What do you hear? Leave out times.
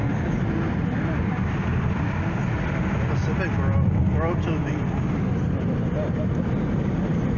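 Steady low rumble of road and wind noise inside a car cabin while driving at highway speed.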